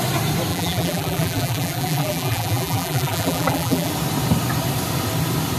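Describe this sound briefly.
Steady low hum and hiss of background noise around a street noodle cart, broken by a few sharp clinks of bowls and spoons being handled.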